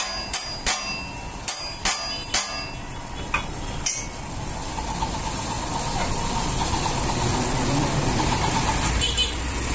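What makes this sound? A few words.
metal clanks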